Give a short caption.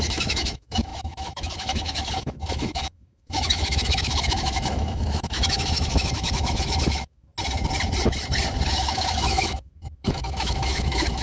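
Hacksaw cutting through a wooden axe handle, trimming the stub off above the axe head's eye. Steady back-and-forth rasping with a squealing ring from the blade, broken by a dozen or so abrupt short gaps.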